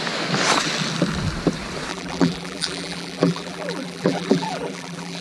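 Water and paddle sounds at a sit-on-top fishing kayak: a soft swish about half a second in, then five or six sharp knocks and small watery plops against the hull.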